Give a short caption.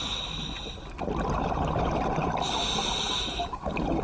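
Scuba diver breathing through a regulator underwater: a short hissing inhale.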